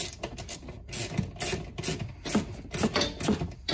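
Socket ratchet clicking in short, irregular strokes as small terminal nuts on a golf cart solenoid are snugged down tight, with the loudest clicks near the end.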